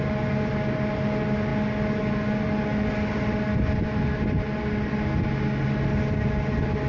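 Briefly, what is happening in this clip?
A large cruise ship's machinery hum carrying across the harbour, a steady drone of several held tones as the ship passes. Wind gusts on the microphone a few times.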